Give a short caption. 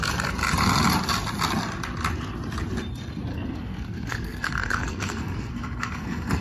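Three-wheeled carving scooter's small wheels rolling and scraping over asphalt.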